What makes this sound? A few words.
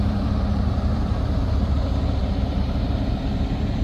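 engine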